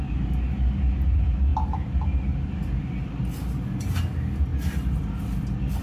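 Dry poha chivda being stirred with a spoon and tossed by hand in a steel bowl: a few small clicks about one and a half seconds in, then crisp rustling strokes from about halfway through. A steady low rumble runs underneath.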